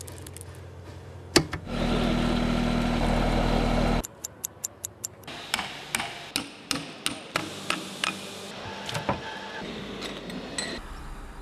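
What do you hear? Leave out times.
A montage of workshop sounds from casting a terrazzo sink.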